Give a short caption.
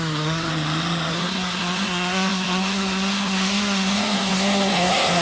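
Turbocharged International Harvester diesel pulling tractor at full throttle under the load of a weight-transfer sled.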